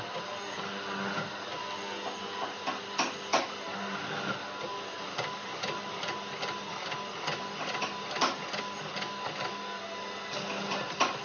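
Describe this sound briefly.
Hollow-chisel mortiser running with a steady motor hum as its square chisel and auger bore into a thick beam of weathered boat timber, with several sharp knocks at uneven intervals as the chisel plunges and chips break loose.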